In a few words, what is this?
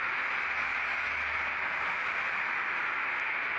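recording hiss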